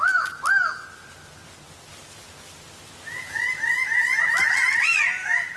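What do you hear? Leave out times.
Male birds-of-paradise calling at a display tree: loud short calls, each rising and falling in pitch, repeated in quick series.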